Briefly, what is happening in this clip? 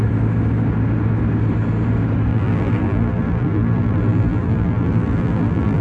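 A car driving at highway speed, heard from inside the cabin: a steady engine drone over road noise.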